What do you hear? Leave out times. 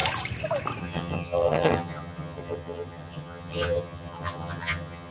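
Water poured from a plastic cup over a puppy, running off its coat and dripping and trickling back into a metal basin of water.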